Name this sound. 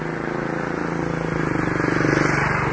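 engine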